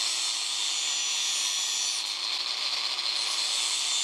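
Handheld angle grinder running steadily, its disc grinding into the edge of thin perforated sheet metal, with a steady motor hum under the hiss of the grinding.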